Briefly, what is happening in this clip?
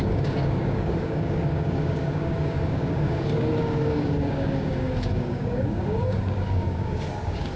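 Mercedes-Benz O 550 Integro bus with a ZF Ecomat five-speed automatic gearbox running: a steady low engine drone with a whining tone.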